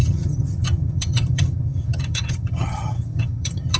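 A 3/4-inch wrench turning the bolt of an injector-cup installer tool, which presses a new injector cup into a 7.3L diesel head: a run of irregular light metallic clicks and ticks over a steady low hum.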